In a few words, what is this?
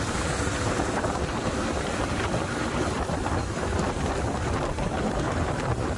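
motorcycle engine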